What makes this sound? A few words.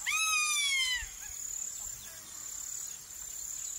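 eagle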